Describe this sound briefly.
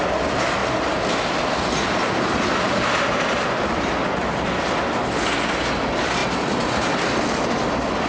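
Loaded ethanol tank cars rolling past close by: a steady rumble of steel wheels on the rails, with a clickety-clack of wheels over the rail joints.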